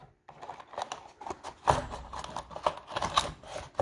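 Small cardboard CPU retail box being opened by hand, its flaps scraping and rustling, with irregular light clicks and knocks as the stock Intel heatsink-fan is lifted out. The loudest knock comes about two seconds in.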